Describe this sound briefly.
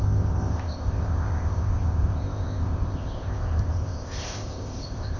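Woodland background.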